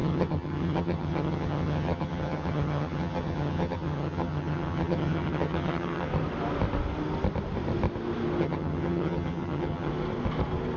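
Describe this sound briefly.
Jaguar F-Type sports car engines idling with a steady low rumble as the cars wait in a queue.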